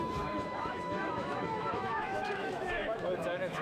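Several voices shouting and cheering over one another in a football goal celebration, with one long held note for about the first two seconds.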